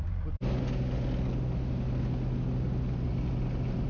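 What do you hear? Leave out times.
Engine and propeller of a small single-engine jump plane running loud and steady, heard inside the cabin with wind noise, during the takeoff and climb-out.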